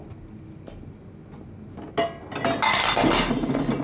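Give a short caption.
Dishes and cutlery clattering at a kitchen counter.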